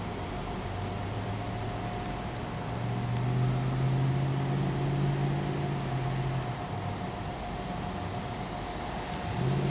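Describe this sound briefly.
Motor vehicle engine running steadily, its hum shifting in pitch in steps several times.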